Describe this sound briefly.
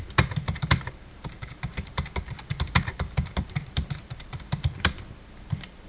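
Typing on a computer keyboard.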